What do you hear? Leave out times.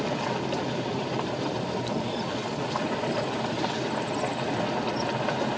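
Steady road noise of car tyres rolling over a gravel road, heard inside the car's cabin.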